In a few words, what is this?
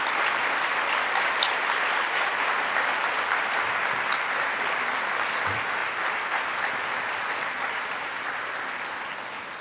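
audience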